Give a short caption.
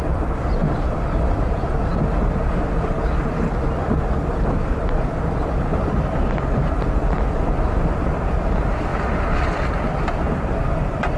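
Car driving along: a steady low rumble of engine and road noise, with a few sharp clicks and knocks scattered through it.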